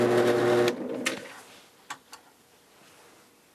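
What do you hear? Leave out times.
Drill press running steadily with a BPI roll crimper spinning in the mouth of a 12-gauge shotshell hull, rolling its crimp.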